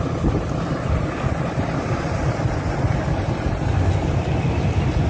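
Ram 2500 pickup's Cummins turbo-diesel engine running as the truck slowly tows a fifth-wheel trailer past, heard as a steady, uneven low rumble.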